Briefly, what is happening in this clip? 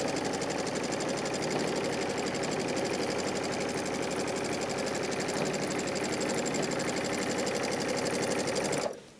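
Baby Lock Destiny sewing machine stitching a seam through two layers of cotton quilting fabric.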